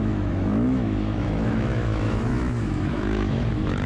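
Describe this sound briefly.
Off-road dirt bike engine revving up and down without let-up under racing throttle.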